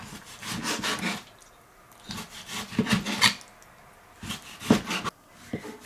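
Chinese cleaver slicing through raw chicken breast on a wooden cutting board: a series of irregular drawn cuts, each ending in a knock of the blade on the board, the sharpest about five seconds in.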